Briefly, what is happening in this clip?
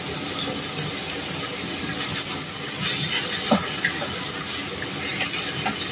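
Sliced sausage and ground meat sizzling in a nonstick frying pan, a steady hiss, while a wooden spoon stirs and scrapes through it with a few sharp knocks against the pan.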